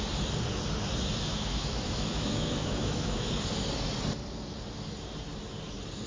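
Paint spray gun hissing steadily over the low rush of the spray booth's airflow while pearl coat is laid on a panel; the spray cuts off suddenly about four seconds in, leaving the booth's steady air noise.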